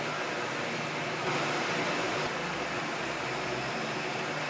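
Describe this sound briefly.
A shop machine's motor hum.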